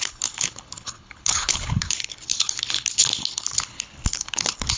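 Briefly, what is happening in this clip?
Plastic wrapping being picked at, torn and crumpled off a tin by hand.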